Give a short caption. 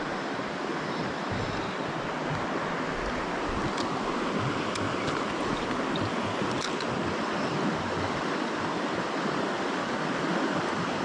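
Shallow river water rushing over rocks in a riffle, a steady noise.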